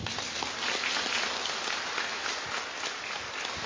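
A congregation applauding: many hands clapping in a dense, steady patter that starts abruptly and holds level throughout.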